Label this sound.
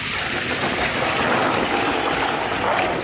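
water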